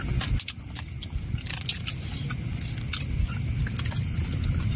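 Close-up eating sounds: scattered small clicks and clinks of food and utensils over a steady low rumble, with a sharper knock right at the start.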